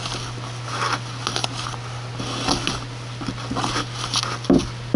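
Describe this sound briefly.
A sneaker handled and stitched with a needle and thread close to the microphone: scattered knocks and taps.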